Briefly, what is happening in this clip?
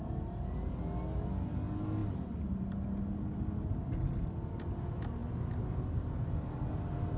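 Lexus IS200's 1G-FE inline-six revving hard under full-throttle acceleration, heard from inside the cabin.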